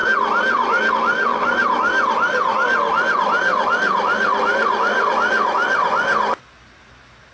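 Police car siren in its rapid yelp, sweeping up and down in pitch about three times a second, picked up by the patrol car's own dashcam during a pursuit. It cuts off abruptly about six and a half seconds in, leaving only faint steady hiss.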